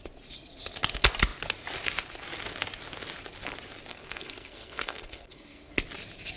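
Blocks of dyed gym chalk crushed and crumbled between the hands into loose powder: a run of crisp crunches and crackles, loudest a little over a second in and again near the end.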